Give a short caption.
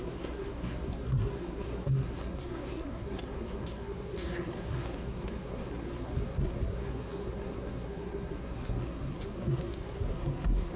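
Wet squelching of rice being mixed with dal by hand.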